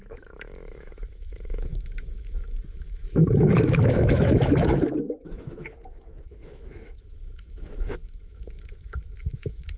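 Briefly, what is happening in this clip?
Water sloshing and gurgling.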